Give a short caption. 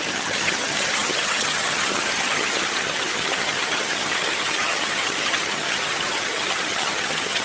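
Small rocky forest creek running steadily over stones and through riffles.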